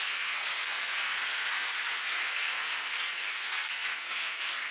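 Audience applauding, a steady wash of clapping that tapers off near the end.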